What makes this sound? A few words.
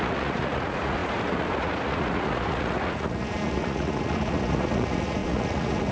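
drone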